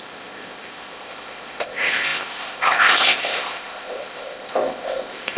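Hand-handled metal parts of a compound slide lock on a Sieg SC3 mini lathe, being tightened and tried by hand. There is a sharp click about one and a half seconds in, a brief scraping rattle about a second later, and two soft clicks near the end.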